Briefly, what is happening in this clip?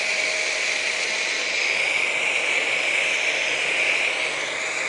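Foam cannon on a 2300-watt Ballorex electric pressure washer spraying foam in a steady hiss, with a faint steady whine from the washer's motor under it. The hiss dips and swells a little as the spray is swept over the car.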